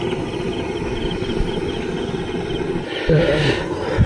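Steady chorus of crickets and other night insects, a fast pulsing chirp. A short burst of voice and clatter comes near the end.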